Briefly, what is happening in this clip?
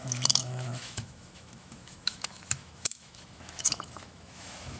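Small metal clicks and taps of steel pistol parts (sear, trigger bar, pins) being pushed and levered into a Ruger 22/45 frame with fingers and a pocketknife, scattered and irregular.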